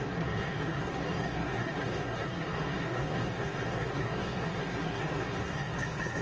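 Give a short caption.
John Deere combine harvesting soybeans: its diesel engine and threshing machinery running steadily under load.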